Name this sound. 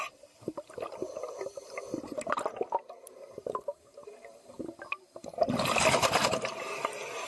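air bubbles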